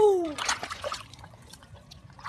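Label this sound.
water splash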